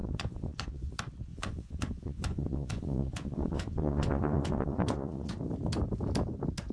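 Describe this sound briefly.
Wind buffeting the microphone and tall grass brushing against it as the camera moves, with many sharp clicks throughout.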